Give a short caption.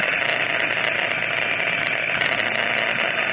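Motorcycle engine running while riding at speed.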